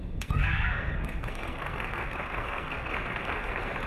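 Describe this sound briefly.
Bamboo shinai clacking in a kendo exchange.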